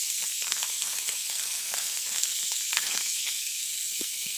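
Steady high-pitched drone of a cicada chorus, with a few faint scattered clicks and rustles.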